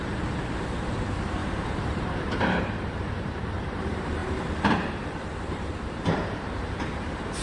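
Komatsu D85 bulldozer's diesel engine running steadily while the machine creeps on its steel tracks. Metal clanks from the tracks and the trailer deck come about three times, and a short hiss follows near the end.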